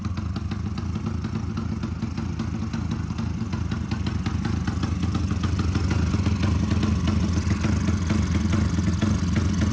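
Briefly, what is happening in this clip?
Loud motorcycle engine running through an open racing exhaust, steady for most of the time.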